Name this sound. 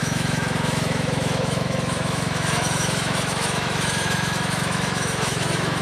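riding mower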